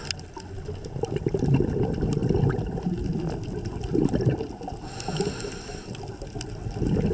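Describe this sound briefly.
Scuba diver breathing through a regulator underwater: a short hiss on each inhale.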